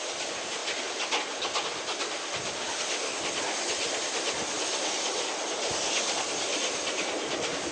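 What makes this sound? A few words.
steam whistle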